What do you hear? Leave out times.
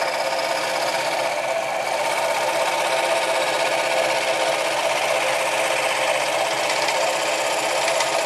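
1962 FROMMIA 187 scroll saw running and cutting plywood, its blade stroking rapidly up and down.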